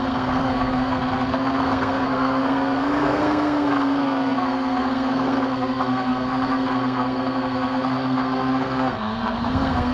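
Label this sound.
drone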